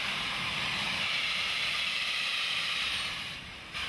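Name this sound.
steam locomotive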